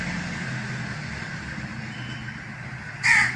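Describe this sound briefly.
Crows cawing.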